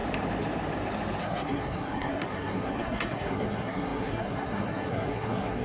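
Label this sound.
background noise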